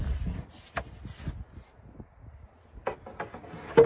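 A loose plywood drawer lid being lifted off a van's pull-out drawer and set aside: a few wooden knocks and scrapes, with a sharp knock at the very end.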